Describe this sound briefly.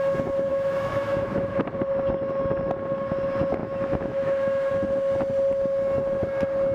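Outdoor tornado warning siren holding one steady tone, with gusty wind buffeting the microphone.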